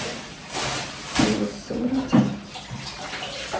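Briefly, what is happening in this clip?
Water running from a kitchen tap.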